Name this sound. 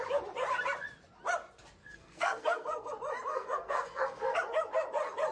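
dogs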